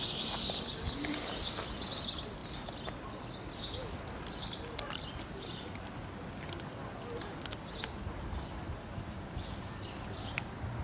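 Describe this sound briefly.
Small birds chirping in quick, repeated high chirps, busiest through the first two-thirds and sparser after.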